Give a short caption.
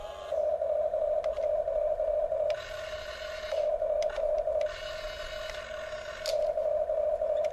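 Huina 1350 RC excavator's electric gear motors whining in short on-off stretches as the boom, arm and bucket move, with a couple of sharp clicks.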